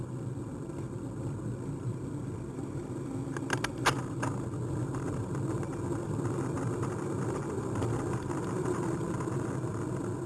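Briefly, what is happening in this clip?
Ride-along noise of a moving bike.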